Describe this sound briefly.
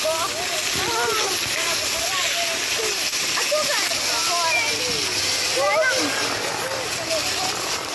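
Several young children's voices, high-pitched calls and chatter, over a steady rustle of dry leaves being trampled.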